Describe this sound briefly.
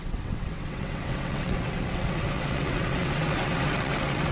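Tractor engine running steadily at idle, a constant low hum.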